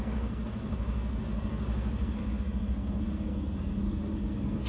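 Peterbilt truck's diesel engine running at a steady pitch, with a short hiss about four and a half seconds in.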